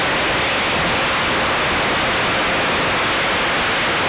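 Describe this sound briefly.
Loud, steady rushing roar of airflow and the 75mm electric ducted fan of an HSD Viper model jet in flight, picked up by a camera mounted on the plane. The sound is hissy and saturated, with a faint hum underneath that drifts slightly in pitch.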